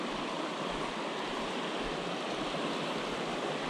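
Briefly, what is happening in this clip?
River water rushing steadily.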